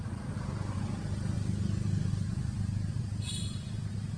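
Steady low rumble of an engine running, swelling slightly after about a second, with a short high chirp about three and a half seconds in.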